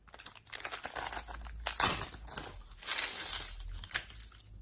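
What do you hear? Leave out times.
Slime being squeezed and worked by hand: scattered sticky pops and crackles.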